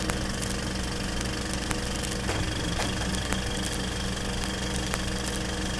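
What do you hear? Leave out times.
Old film projector running with a steady hum and scattered crackling clicks.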